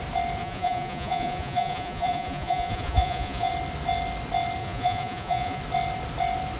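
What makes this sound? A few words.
crossing bell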